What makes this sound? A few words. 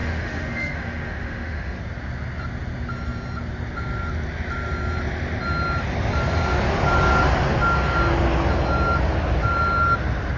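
pickup truck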